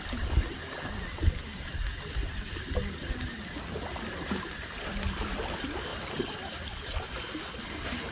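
Sea water lapping and trickling against the rocks below, with a few short low thumps in the first couple of seconds.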